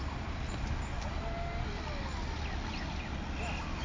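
Steady low rumble of distant road traffic, with no sudden sounds standing out.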